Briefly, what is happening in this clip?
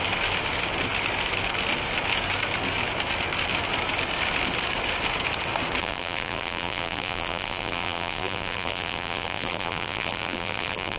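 Steady road and tyre noise heard from inside a car's cabin at motorway speed, about 120 km/h, on a wet road, with a low engine hum underneath.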